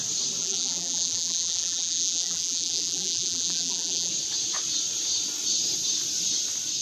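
Steady, high-pitched drone of a chorus of insects, unbroken and unchanging.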